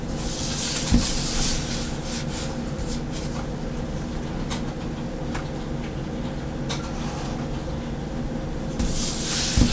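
A pen scratching across paper as lines are ruled along a plastic ruler. Near the end the paper and ruler slide across the table with a couple of light knocks, over a steady low hum.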